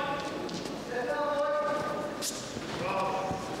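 A raised voice calling out twice with long, held calls, followed by a short click, before a man's speech begins near the end.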